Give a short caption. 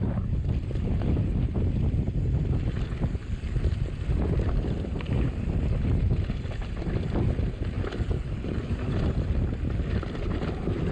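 Wind buffeting the microphone of a camera carried on a moving mountain bike, a steady low rumble with frequent small knocks and rattles from the bike over rough ground.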